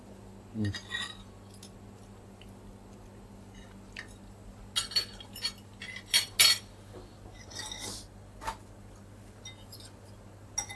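Spoons and forks clinking against bowls and plates while eating: a few scattered short clinks, the loudest around six and a half seconds in, over a steady low hum.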